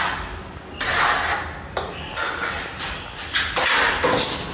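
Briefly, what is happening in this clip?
Several irregular scraping strokes of a hand tool working cement mortar on the side of a concrete staircase.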